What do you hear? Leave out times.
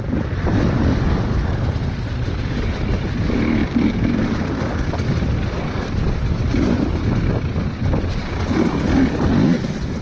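Dirt bike engine ridden hard, heard from the rider's helmet: the revs swing up and down again and again with the throttle and gear changes, over a steady rush of wind and engine noise.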